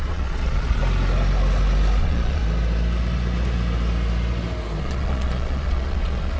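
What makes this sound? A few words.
truck engine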